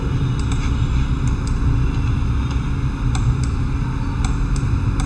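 Steady background noise from the recording microphone, a low rumble with hiss, with a few faint clicks scattered through it.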